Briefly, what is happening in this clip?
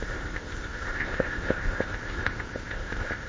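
Mountain bike rolling along a gravel forest road, heard from a handlebar-mounted camera: steady tyre and drivetrain noise with scattered clicks and rattles, over low wind rumble on the microphone.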